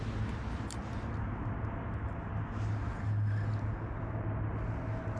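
Steady low mechanical hum over a noisy background, with a short click about a second in and a faint thin whine in the second half.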